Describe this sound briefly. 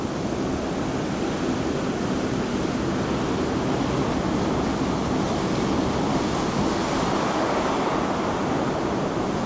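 Storm waves on the Black Sea breaking in a harbour.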